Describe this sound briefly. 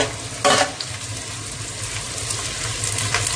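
Sliced onions frying in oil in a clay pot with a steady sizzle.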